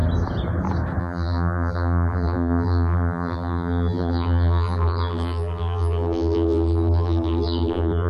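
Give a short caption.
Cessna 172 Skyhawk's piston engine and propeller droning steadily overhead, a low even hum. Birds chirp throughout.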